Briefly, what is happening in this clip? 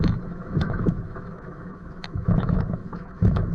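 Single-blade paddle strokes on an outrigger canoe at sprint pace.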